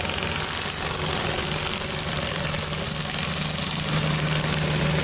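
Steady running of the 28 HP Kubota diesel engine on a trailer-mounted hot-water pressure washer, with a constant low hum. Over it is the even hiss of high-pressure water spraying from a rotary surface cleaner onto paving.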